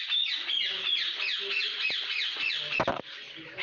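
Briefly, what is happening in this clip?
Lovebirds chattering.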